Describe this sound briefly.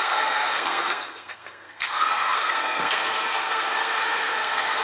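Electric heat gun blowing hot air steadily onto a crimped wire connection.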